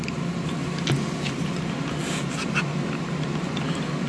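A steady low background hum, with a few faint clicks and taps of hard plastic as a stick protector fitted over a DJI Mavic Pro controller's sticks is pressed and wiggled.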